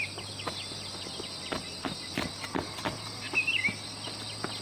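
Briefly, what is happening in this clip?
Insects chirring steadily, with scattered scrapes and knocks of a steel trowel and tools on stone, soil and concrete as a garden path is laid.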